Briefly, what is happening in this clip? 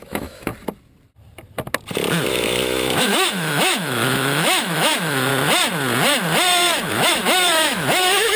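Small two-stroke nitro engine of a Traxxas T-Maxx RC truck running at high revs as the truck drives, its whine rising and falling with the throttle.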